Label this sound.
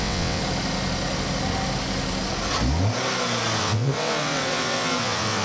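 car engine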